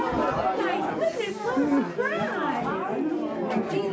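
Several voices, children and adults, talking over one another with laughter.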